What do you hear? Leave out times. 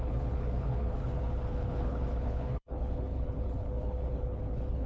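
Massey Ferguson 7244 combine harvester running steadily while cutting wheat: a deep, even engine drone with a steady whine held on one pitch.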